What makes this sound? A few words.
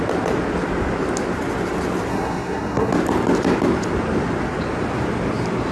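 plastic cup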